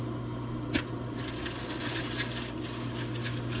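Herbsnow herb dryer's fan running with a steady low hum, with one light click about a second in.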